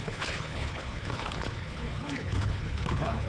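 Basketball bouncing on an outdoor hard court: several dull knocks at uneven intervals, the loudest two about two and a half and three seconds in.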